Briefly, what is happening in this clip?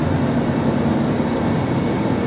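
Steady electric machinery hum with a faint steady tone, from a parked electric semi tractor whose auxiliaries (air conditioning, air compressor, hydraulic pump) run off the battery with no engine.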